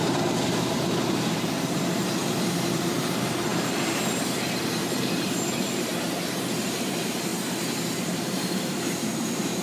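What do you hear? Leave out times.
Canadian Pacific freight train rolling past on a curve.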